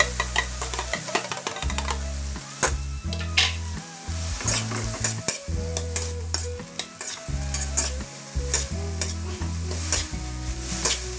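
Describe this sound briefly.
Ground pork frying in a steel wok with a steady sizzle, a metal spatula scraping and clacking against the pan over and over as it is stirred.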